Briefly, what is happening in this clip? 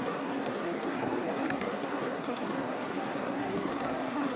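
Steady outdoor city background noise, like distant traffic, with a faint steady hum. A few faint taps come through.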